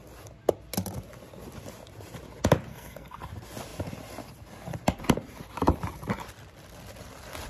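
Unboxing handling noise: a knife slitting packing tape on a cardboard box, then cardboard flaps and the box being handled, with scattered sharp clicks and knocks. Plastic wrap crinkles near the end as the boxed steam iron is pulled out.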